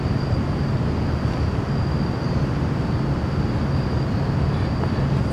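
Steady outdoor night ambience: an even hiss over a low hum, with a thin, high, steady tone running through it.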